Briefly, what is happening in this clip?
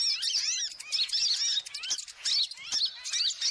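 Sunbirds chirping and twittering in fast, high-pitched runs, almost without pause. It is a recording played as a lure to call wild sunbirds in.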